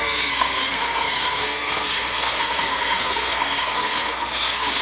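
Tilswall M1 cordless electric spin scrubber running, its rotating bristle head scrubbing a tile floor: a steady motor sound with a faint steady tone over the rub of bristles on the tiles.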